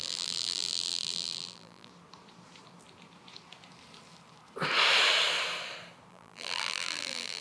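A man breathing deeply and audibly, three long breaths in the slow, held rhythm of yoga breathing during a knee-to-chest pose. The second breath, about four and a half seconds in, starts abruptly and is the loudest.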